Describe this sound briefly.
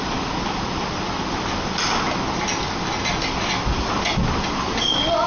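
Scattered light metallic clicks and clinks of steel mailbox mounting brackets and bolts being handled and fitted together.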